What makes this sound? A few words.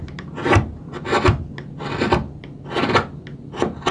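wood chisel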